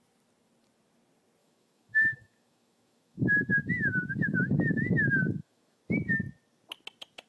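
A person whistling: a short note about one and a half seconds in, then a warbling whistle of about two seconds that wavers up and down, then another short note. Near the end comes a quick run of soft clicks, about eight a second.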